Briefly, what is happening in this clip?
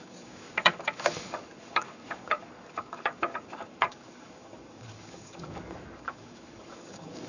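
Light clicks and knocks of bolts and parts being handled.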